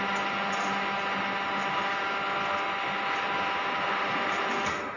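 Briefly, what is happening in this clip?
Vertical hydraulic baling press running.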